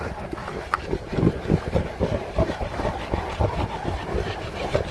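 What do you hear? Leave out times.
A large pack of St. Bernard dogs heard together as a continuous, uneven mix of dog sounds over a low, unsteady rumble.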